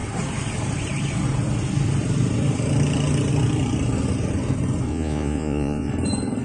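Steady low engine rumble, swelling slightly in the middle.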